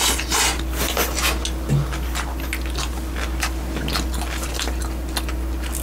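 Close-miked eating sounds: chewing a mouthful of bibimbap, with many small wet mouth clicks and light crunches scattered through.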